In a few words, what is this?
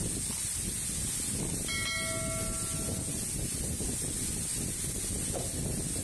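waterfall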